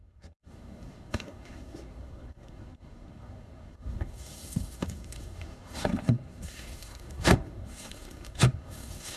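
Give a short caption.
Slime being squished and stretched by hand, giving a continuous crackling with many irregular sharp pops.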